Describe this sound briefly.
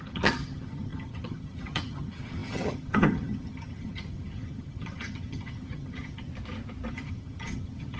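New lug bolts being turned in by hand on a car wheel hub.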